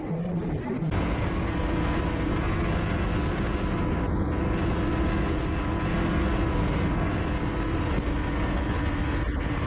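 Snowmobile running at a steady cruising speed, heard from aboard the sled: the engine holds a steady pitch over a loud, even rushing noise.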